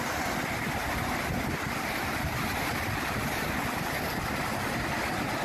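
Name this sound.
ocean waves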